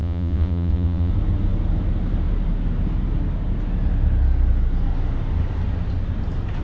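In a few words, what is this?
traffic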